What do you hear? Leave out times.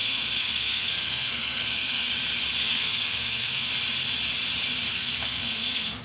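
Pressure cooker whistle: steam hisses steadily from the vent.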